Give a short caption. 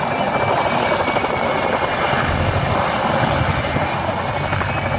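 Helicopter flying low and manoeuvring: a steady rotor-and-engine roar with a thin, steady high whine running through it.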